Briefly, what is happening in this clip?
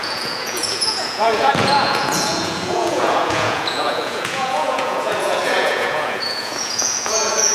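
Futsal players shouting to one another during play, with the ball being kicked and bouncing on the hall floor.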